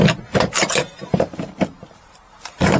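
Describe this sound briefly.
Handling noise from work on a vehicle's fuel pump unit in the tank access hatch: irregular clicks, clinks and short rattles of metal and plastic parts and pliers, with a few sharper clacks.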